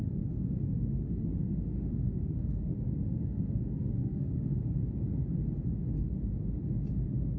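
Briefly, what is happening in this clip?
Cabin noise of an Airbus A320-family jetliner climbing: the jet engines and rushing air make a steady low drone, heard from inside the cabin.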